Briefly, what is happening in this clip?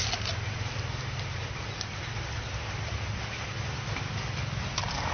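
Steady patter of rain, with a few short crunches and clicks as a dog bites and chews at a piece of fish held out by hand.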